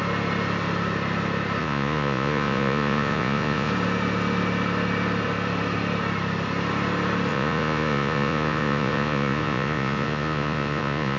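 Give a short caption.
Side-by-side's engine running at a steady cruise, an even drone that holds one pitch without revving.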